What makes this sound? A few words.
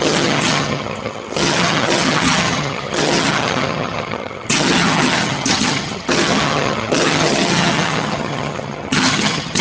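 fireworks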